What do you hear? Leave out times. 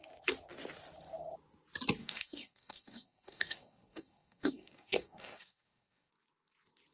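Fluffy slime being kneaded and pressed by hand: irregular bunches of sharp crackles and pops as air trapped in the slime bursts, with a couple of short quiet pauses.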